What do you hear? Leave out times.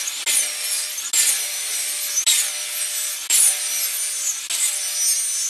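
Table saw cutting kerfs into a wooden 4x4 block, its pitch dipping and recovering over and over as the wood is fed across the blade, to clear material for a spigot notch.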